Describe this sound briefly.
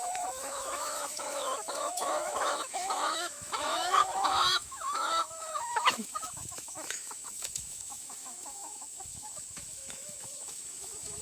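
A flock of hens clucking while small children chase them.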